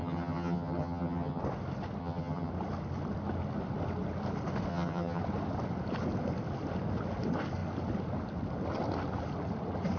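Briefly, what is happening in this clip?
Wind buffeting the microphone over a steady wash of water, with a few brief louder gusts.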